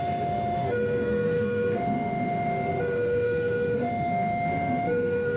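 Railway level-crossing warning alarm sounding its two-tone signal, a lower and a higher tone taking turns about once a second, warning that a train is crossing. Under it, the rumble of passenger coaches rolling past on the track.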